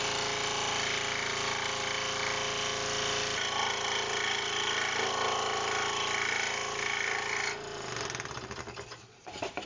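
Scroll saw running and cutting a wooden board along a circular line, a steady machine sound. About 7.8 seconds in it is switched off and winds down, stopping about a second later.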